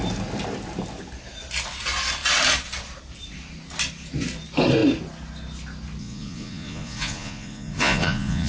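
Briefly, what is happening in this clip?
Crab curry boiling in an aluminium pot, a steady low rumble.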